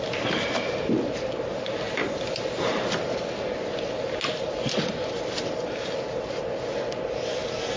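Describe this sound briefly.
A cartridge oil filter being fitted into a Mercedes Sprinter's oil filter housing and its cap screwed on by hand.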